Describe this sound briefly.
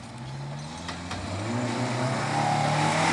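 A 4x4 SUV's engine revving hard as it drives through a flooded mud hole, with water splashing.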